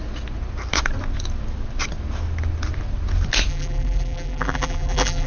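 Kitchen scissors cutting through the hard shell of a cooked king crab leg at the joint: several separate sharp snips and cracks, the loudest a little past halfway.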